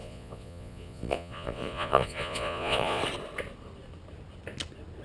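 Camera handling and movement noise: scattered light clicks and knocks with some rustling, starting about a second in and dying away before four seconds, then one more click near the end.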